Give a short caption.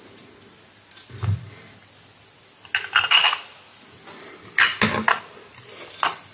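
Parts of a dismantled brushless fan motor being handled and fitted together: the metal-shafted rotor and the motor's housing clicking and knocking against each other. The sounds are a few separate taps and light clatters.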